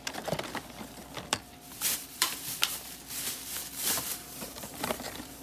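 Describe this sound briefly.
Plastic shopping bag rustling and crinkling in irregular bursts as it is handled, over a faint steady hum.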